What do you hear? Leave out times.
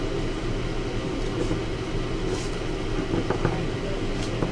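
Steady low hum of room background noise, with a few faint scattered clicks.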